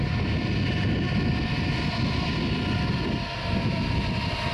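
Boeing 777's twin jet engines running steadily at low power as the airliner taxis: an even whine with a few high steady tones over a low rumble.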